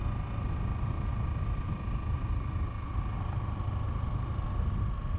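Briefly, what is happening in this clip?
Motorcycle engine running steadily under way, with wind and road rumble on the microphone and a thin, steady whine throughout.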